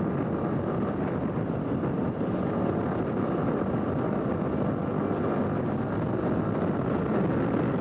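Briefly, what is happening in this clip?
Yamaha R15 V4's 155 cc single-cylinder engine running at speed under heavy wind rush on the microphone.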